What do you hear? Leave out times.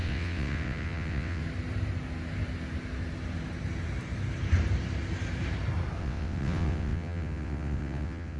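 Caterpillar wheel loader's diesel engine running steadily under load as it carries logs on its forks, with a low rumble and a steady hum.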